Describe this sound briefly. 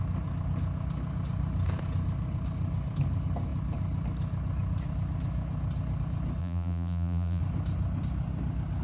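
Farm machinery engine running steadily.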